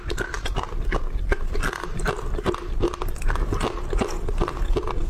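Close-miked chewing of dry-roasted chickpeas: a dense, rapid run of hard crunches as the oil-free, low-temperature-baked beans are bitten and ground, hard-crisp rather than crispy.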